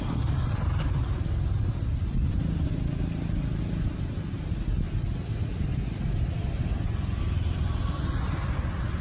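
A low, unsteady rumble of outdoor background noise, with no clear calls or knocks standing out.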